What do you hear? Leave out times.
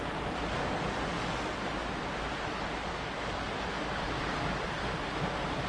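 Lake Superior waves washing steadily against a rocky shoreline, with wind. It is a continuous rush that swells gently, with no single wave standing out.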